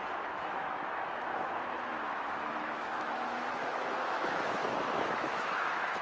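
Boeing 777's twin GE90 turbofan engines at high thrust on the runway: a steady, even jet rush with no breaks.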